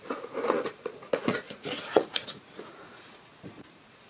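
Cardboard box being opened by hand and its contents handled: a run of light, irregular scrapes, clicks and rustles lasting about three seconds.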